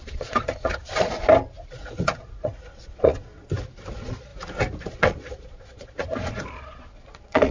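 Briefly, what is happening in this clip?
Air cleaner being taken off a carburetor by hand: irregular clicks, light metal knocks and rustling of parts being handled.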